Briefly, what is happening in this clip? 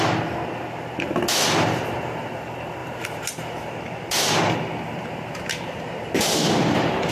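Gunshots on a covered shooting range.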